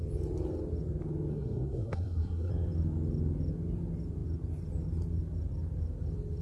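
Steady low rumble with a wavering mechanical hum of several tones, while a faint high insect chirp pulses evenly above it.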